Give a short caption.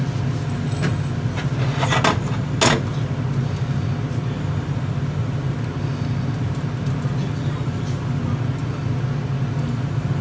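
A steady low hum.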